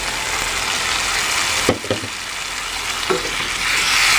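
Prawn curry sizzling steadily in a nonstick wok as a little water is poured into the hot masala, then a spatula stirring it, with a few short knocks about two seconds in and just past three seconds; the sizzle swells near the end as the stirring gets going.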